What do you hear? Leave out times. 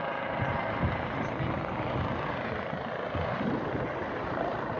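Helicopter hovering low and setting down on snow.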